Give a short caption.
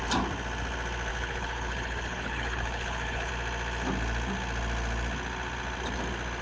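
John Deere 4320 compact tractor's three-cylinder diesel engine running steadily at idle.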